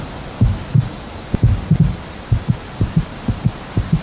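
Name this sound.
thumps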